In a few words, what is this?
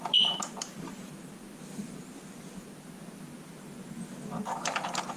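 wire spool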